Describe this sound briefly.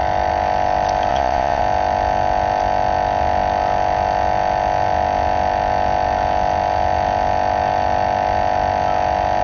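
A steady, even hum that holds at one pitch throughout.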